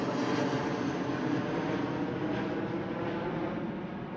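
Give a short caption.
Jet airliner passing low overhead.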